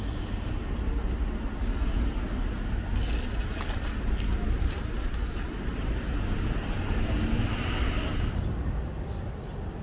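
Steady low rumble of a car engine, with a hiss that swells in the middle and fades near the end.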